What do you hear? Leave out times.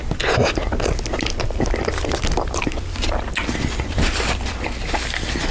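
A mouthful of Whopper burger bitten off and chewed close to the microphone, with wet chewing and crunching of bun and lettuce.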